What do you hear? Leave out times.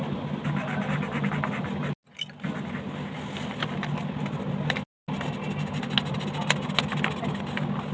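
Colored pencil scratching across paper in quick, continuous shading strokes.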